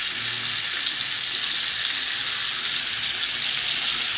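Whole fish frying in hot oil in a pan: a steady sizzle as seasoning sauce is poured over it.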